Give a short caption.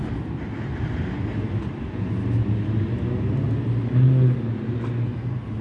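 Road traffic: a steady low rumble of passing vehicles.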